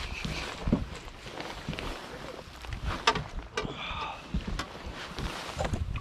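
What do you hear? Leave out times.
Scattered knocks and clicks of rod, reel and boots on a bass boat's deck while a hooked bass is being played.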